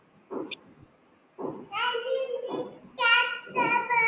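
A high-pitched voice, like a child's, starts about one and a half seconds in and makes several drawn-out utterances with long, steady-pitched stretches. These run to the end.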